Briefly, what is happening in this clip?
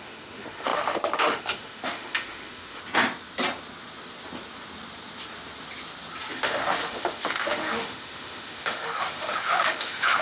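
Metal ladle scraping and clinking against a metal pan while stirring chicken tikka masala, in several bouts with pauses between. Under it, the sauce sizzles steadily as it cooks.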